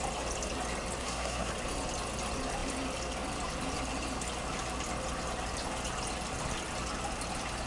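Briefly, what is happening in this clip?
Aquarium water circulating: a steady trickle and splash of water from the tank's filter and bubbles, with a faint low hum underneath.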